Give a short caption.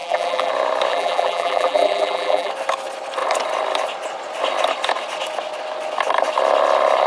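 Sharpening stone on the guide rod of a guided knife-sharpening system scraping back and forth along a clamped folding-knife blade, with a steady rasp and now and then a sharp click.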